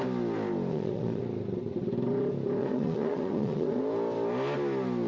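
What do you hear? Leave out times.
Honda TMX 125 Alpha's single-cylinder four-stroke engine running through a newly fitted SC Project slip-on canister. It is revved up and down a few times.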